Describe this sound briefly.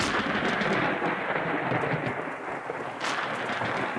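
Thunderstorm.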